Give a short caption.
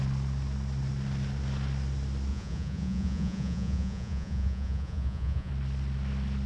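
Small aircraft engine running steadily at high power, a loud drone made of a few strong low tones.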